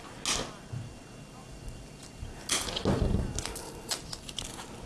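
Wire cutters snipping through the wired stems of an artificial pine spray: a few faint, sharp snips, one about half a second in and two close together near three seconds, with light rustling of the greenery after them.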